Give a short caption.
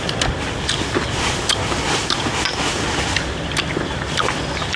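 Metal spoon clicking and scraping against grilled shellfish shells as the meat is scooped out.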